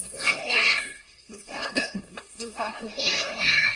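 Children's voices talking and calling out, with two loud, high-pitched calls, one about half a second in and one near the end.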